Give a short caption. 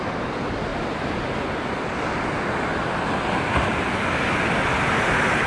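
Ocean surf and choppy water washing around a camera held just above the surface, with wind buffeting the microphone.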